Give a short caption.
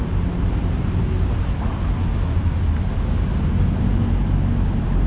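Steady rumble of city traffic.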